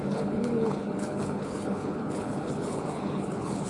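Steady low hum, with light footsteps on a gritty pavement.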